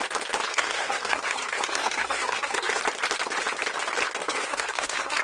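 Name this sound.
applause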